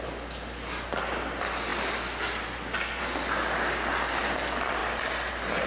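Hockey skate blades scraping and carving on rink ice, with a few sharp clacks of sticks and puck.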